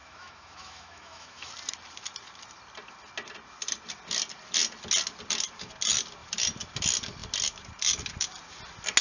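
Ratchet socket wrench clicking in repeated back-and-forth strokes while undoing a brake caliper bolt. The strokes start about three and a half seconds in, come about two a second, and stop just before the end.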